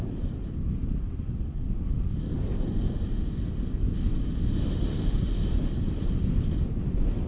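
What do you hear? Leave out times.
Wind buffeting the camera's microphone in flight on a tandem paraglider: a steady, low rumbling rush.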